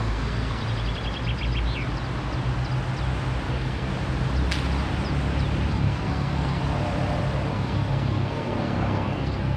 Nauener Platz in Berlin was recently remodeled and reconstructed by urban planners and acousticians in order to improve its ambiance – with special regard to its sonic properties. One of the outcomes of this project are several “ear benches” with integrated speakers to listen to ocean surf or birdsong.
Berlin, Germany